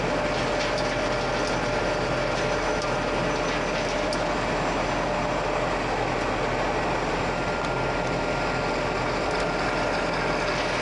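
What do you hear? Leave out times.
Colloid mill running steadily while grinding peanuts into peanut butter paste: a dense mechanical whir with a steady hum.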